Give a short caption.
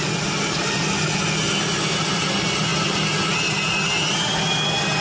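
Kobalt cordless drill running with its bit working inside the bore of a cast-iron pulley, a grinding scrape over a motor whine that rises and falls in pitch.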